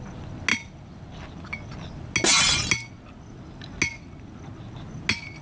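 A survival-kit glass-breaker striking a hard glass bottle that does not break: about four sharp clinks a second or so apart, the second a longer, louder clatter.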